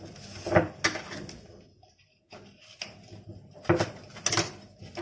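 Paper and double-sided tape being handled and pressed onto a cardboard tube: irregular rustling and crinkling with several sharp crackles, and scissors snipping the paper a little past the middle.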